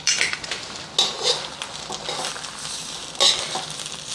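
Stainless steel tongs clacking against a steel wok a few times as they lift and toss spaghettini, the sharpest knocks near the start and again about three and a half seconds in. Underneath, the garlic butter in the wok sizzles softly over low heat.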